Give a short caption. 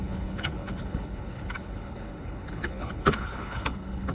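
A sheet-metal chimney cap being handled on a clay flue tile.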